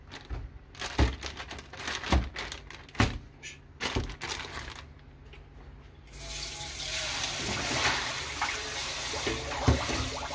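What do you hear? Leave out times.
Kitchen work: scattered knocks and clicks.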